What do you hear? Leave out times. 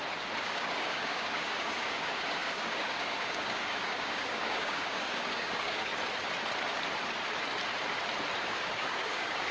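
Small forest stream splashing down a little cascade over rocks: a faint, steady, even rush of running water.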